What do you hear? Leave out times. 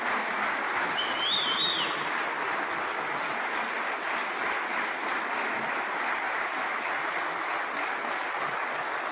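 Theatre audience applauding steadily.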